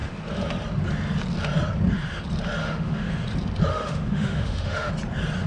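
A cyclist breathing hard in a regular rhythm, about two breaths a second, from the effort of climbing a very steep hill. Under it is a steady rumble of tyres and wind.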